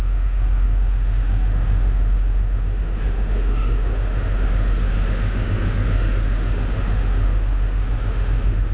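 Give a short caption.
Large passenger ferry's engines running under way, a steady low rumble with a faint hum.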